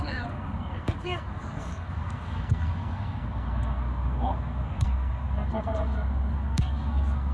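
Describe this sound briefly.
A volleyball being struck by players' hands and forearms during a rally: four sharp hits.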